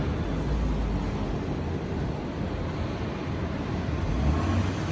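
Steady machinery noise with a low rumble and an even hiss, at a constant level.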